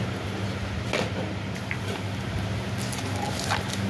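Shrink-wrapped plastic audio cassette cases being handled: one sharp clack about a second in and a few lighter clicks and crinkles later, over a steady low hum.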